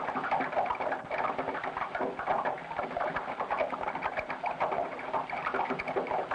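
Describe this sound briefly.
Abstract film soundtrack: a continuous, dense, rapid clattering of ticks and clicks with a faint steady hum beneath, unchanging throughout.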